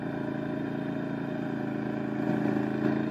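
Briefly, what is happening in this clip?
Pasquali two-wheeled tractor's small engine running steadily under load, driving a Berta flail mower through long grass.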